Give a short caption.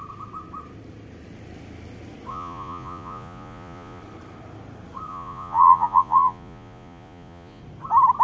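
Zebra dove (perkutut) cooing.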